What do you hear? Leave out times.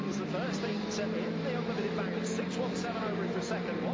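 Engines of several banger racing cars running and revving as they race round the oval, their pitch rising and falling as they lap.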